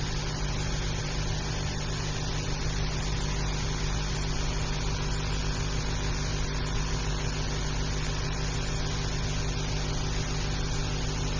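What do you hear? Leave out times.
Steady hiss with a mains hum and several steady tones over it, unchanging throughout, with no distinct events.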